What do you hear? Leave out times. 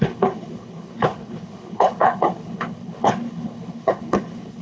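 Trading cards being handled: about fifteen sharp, irregular clicks and taps, some in quick pairs, as cards are flicked through and set down.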